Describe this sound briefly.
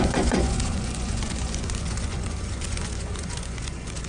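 Shredded hash-brown potatoes sizzling in a skillet on a propane camp stove, a steady hiss.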